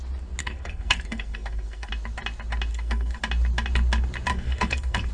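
Irregular crackle of clicks and spits from fluid leaking at the pressurised hose fitting on a seized brake caliper while its pistons are being forced out, over a steady low hum.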